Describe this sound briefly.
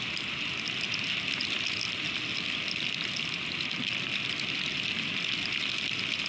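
Freezing rain pattering steadily: an even hiss with many small, sharp, irregular ticks of drops striking.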